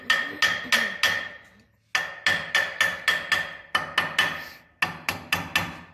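Hand hammer striking the cast housing of a 1933 Ford banjo rear axle, about three blows half a second in short runs, each blow ringing. The blows are meant to jar the rusted, frozen pinion bearing loose while a puller bolt holds pressure on it.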